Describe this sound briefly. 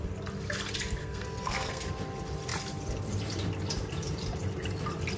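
Basmati rice being washed by hand in a bowl in a stainless steel sink: tap water runs into the bowl while fingers rub and swish the wet grains, with splashing and dripping.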